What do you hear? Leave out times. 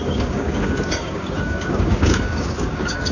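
Tigercat logging machine's diesel engine running steadily under load while its hydraulic grapple works, with frequent cracks, snaps and clanks of wood and steel.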